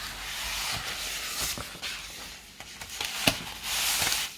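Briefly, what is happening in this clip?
Embossed paper mailer being torn open and handled: irregular tearing, crinkling and rustling of paper.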